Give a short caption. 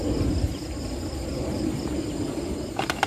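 Night insects, crickets, chirping steadily.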